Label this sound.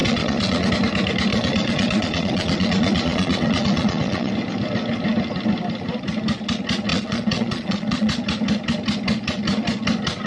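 engine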